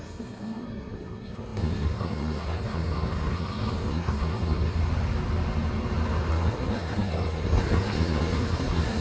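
Heavy dump truck engine running with a steady low hum. The hum jumps up about one and a half seconds in, then grows slowly louder as the truck nears.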